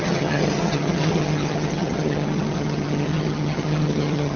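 Machinery of a hot-air popcorn production line running, including the inclined belt conveyor carrying popcorn: a loud, steady mechanical din with a constant low hum.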